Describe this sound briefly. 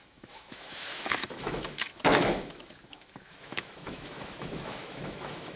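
Cadet drill squad's boots stamping in unison.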